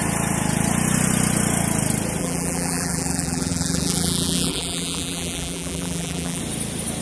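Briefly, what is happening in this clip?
Motorcycle riding away.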